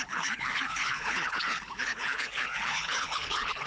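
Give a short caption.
A mixed flock of domestic ducks and other farmyard poultry calling all at once at close range: many overlapping quacks and short calls in a continuous chatter.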